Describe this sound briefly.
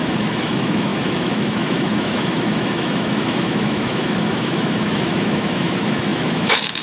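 Steady whirring hum while the TIG torch is idle.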